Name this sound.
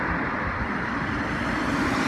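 car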